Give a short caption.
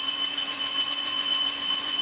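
A bell ringing continuously at a steady level, starting suddenly a moment in, with several high ringing tones held throughout.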